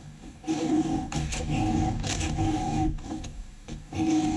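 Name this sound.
chainsaw file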